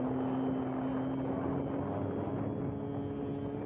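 Motor scooter engine running steadily under way, a droning 'furr' whose pitch creeps slowly upward, over a constant rushing noise of the ride.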